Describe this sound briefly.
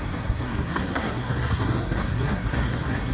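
Freight train of open-top hopper cars rolling past close by: a steady low rumble of steel wheels on rail with a running clickety-clack over the rail joints.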